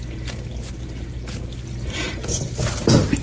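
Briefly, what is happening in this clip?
Dough cakes frying in a pan of vegetable oil: a faint, steady crackle and patter of bubbling oil.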